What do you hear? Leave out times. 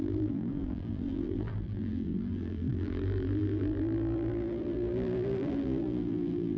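Apollo RXF 150 pit bike's single-cylinder four-stroke engine running under way. The revs rise and fall again and again as the throttle opens and closes through the ride.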